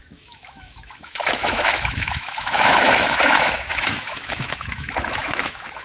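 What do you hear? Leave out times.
Water splashing and draining off a mesh fishing keepnet as it is gathered and lifted out of shallow lake water.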